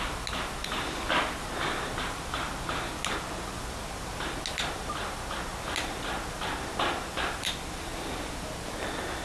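Stone arrowhead being flintknapped with a pointed antler tool: soft, repeated scraping taps as the tip works the stone's edge, broken by about eight sharp clicks as small flakes snap off. The loudest clicks come a little past the middle and near the end.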